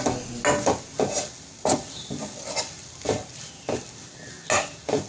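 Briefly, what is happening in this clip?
Spatula stirring and scraping a thick onion-and-gram-flour filling against the sides of a kadai as it roasts: irregular scrapes and knocks on the pan.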